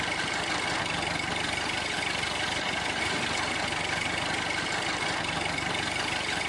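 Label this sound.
engine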